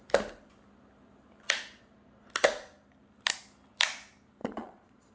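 About six sharp snaps and pops of stiff plastic as the sealed inner lid of a sheet-mask tub is pulled free by its ring tab and pried off.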